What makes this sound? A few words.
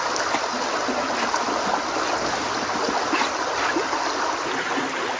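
river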